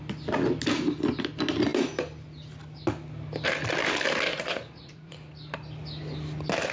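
Loose brass handgun cartridges clinking and jingling against each other in an ammo can as a hand stirs them, in two spells of rapid clatter with a single sharp click between them.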